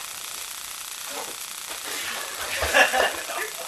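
A person taken down onto foam training mats: a couple of dull thuds about three seconds in, among scuffling and brief voices.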